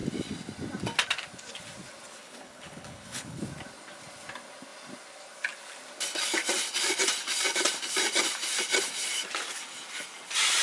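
Flies buzzing. Then, from about five and a half seconds in, a long thin wooden rolling pin rubs and knocks over dough on a flour-dusted wooden board, with a few sharp taps near the end.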